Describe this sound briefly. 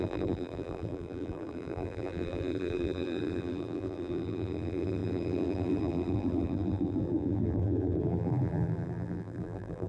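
Electric tram running on a curved track.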